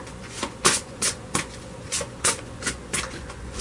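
A deck of large tarot cards being shuffled by hand: a quick, uneven run of soft card slaps, about three a second.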